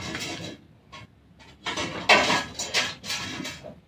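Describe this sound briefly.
A block of cheese grated on a small metal hand grater: clusters of quick, sharp scraping strokes with short pauses between them.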